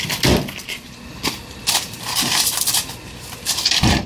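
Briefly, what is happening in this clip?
Footsteps crunching on gravel and things being handled in a hatchback's boot.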